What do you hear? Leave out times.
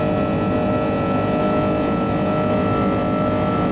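Airbus A330-300 jet engines at climb power after takeoff, heard from inside the cabin over the wing: steady loud engine noise with a constant whine over it.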